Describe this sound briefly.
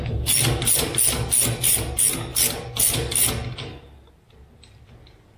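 Socket ratchet clicking as it is swung back and forth to undo a bolt on a garage door opener rail, with a wrench holding the nut underneath.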